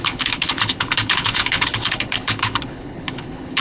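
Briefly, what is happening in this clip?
Fast typing on a computer keyboard: dense runs of key clicks with a few brief pauses.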